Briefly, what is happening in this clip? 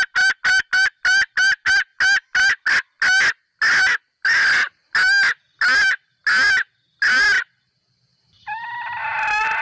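Female junglefowl cackling.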